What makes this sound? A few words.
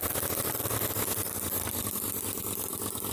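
engine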